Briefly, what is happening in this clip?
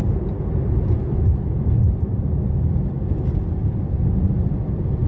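Car interior noise while driving: engine running with steady tyre and road rumble heard from inside the cabin.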